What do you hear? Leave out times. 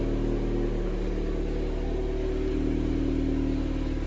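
2020 Honda Accord's turbocharged four-cylinder idling steadily through a newly installed Borla S-Type cat-back exhaust.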